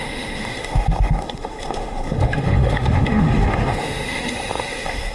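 Scuba divers' exhaled air bubbles from their regulators, heard underwater, with a cluster of low bubbling rumbles about a second in and another stretch of bubbling a little later.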